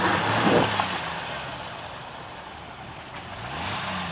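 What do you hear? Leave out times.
Jeep Wrangler engine revving up and down in repeated surges as the Jeep crawls over rock ledges.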